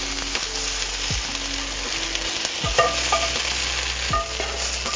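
Sliced peppers, onions and courgette sizzling in a hot frying pan while a spatula scrapes them out against the pan, with a few short knocks of the spatula on the metal.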